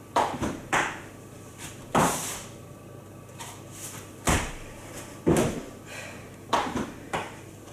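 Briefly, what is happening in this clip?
Thuds of hands and feet on a wooden floor during repeated burpees with a push-up and a jump onto a raised support.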